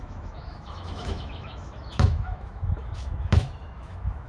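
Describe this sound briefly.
A basketball bouncing: a string of sharp, irregularly spaced thuds.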